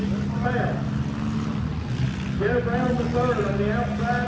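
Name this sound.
race cars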